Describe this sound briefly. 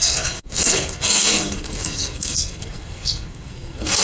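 Dried legumes clicking and rattling against a bowl, with several stretches of water pouring as they are rinsed and set to soak.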